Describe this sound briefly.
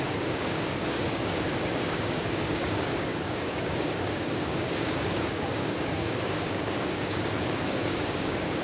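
Small waterfall pouring over boulders into a shallow rocky pool: a steady rush of falling water that holds even throughout.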